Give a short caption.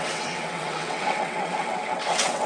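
Ronco Showtime rotisserie oven running with a steady hum.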